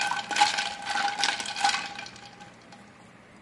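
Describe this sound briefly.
Ice cubes clinking and rattling in a small stainless steel saucepan of water as the pan is swirled, in three bursts, with a ringing note under the clinks. The boiled eggs are being chilled in ice water to stop their cooking.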